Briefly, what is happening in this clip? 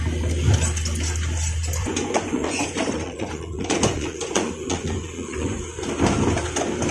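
Mini excavator's diesel engine running, with scattered knocks and clatter from the work site.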